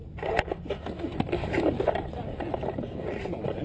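Indistinct voices of football players and coaches calling out over one another during a contact drill, with a few sharp knocks.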